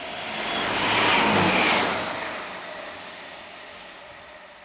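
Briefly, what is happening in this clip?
Chiltern Railways diesel multiple unit passing through a station at speed.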